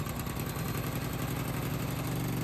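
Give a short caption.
Wood-Mizer LT15 portable sawmill's air-cooled gasoline engine running steadily just after a cold start in below-freezing air, the first start of the day after sitting unused for two days.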